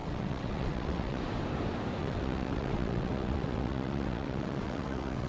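East Sea surf breaking and washing in a steady, continuous rush, with wind rumbling on the microphone.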